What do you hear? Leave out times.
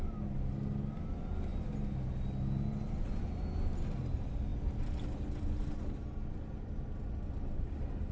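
Cabin sound of a MAN Lion's City A20 NL low-floor city bus under way: its rear-mounted diesel engine and road rumble run steadily.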